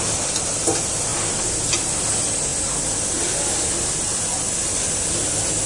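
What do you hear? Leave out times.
Steady hiss of compressed air from a tray denester's pneumatic system.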